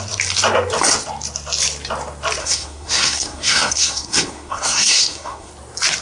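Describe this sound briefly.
Wooden spoon stirring bibimbap (rice, shredded vegetables and sauce) in a metal bowl.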